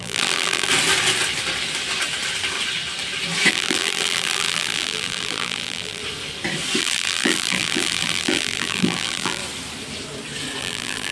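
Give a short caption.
Water sizzling and hissing in a hot aluminium vessel on a wood-fired hearth as a hand works inside it. The hiss swells and fades in waves, with a few knocks against the metal.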